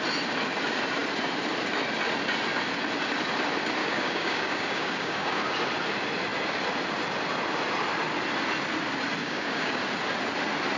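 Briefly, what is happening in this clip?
Freight train cars rolling steadily past on the near track: the continuous noise of steel wheels running on the rails, with no locomotive in earshot.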